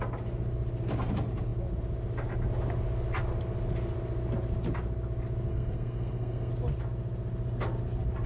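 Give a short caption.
A fishing party boat's engine running with a steady, even drone. Occasional light clicks and knocks, typical of rods and tackle against the rail, sound over it.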